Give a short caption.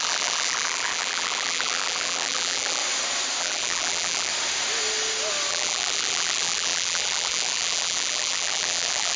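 Steam locomotive LNER Peppercorn A1 Pacific 60163 Tornado standing at the platform, its escaping steam making a loud, steady hiss.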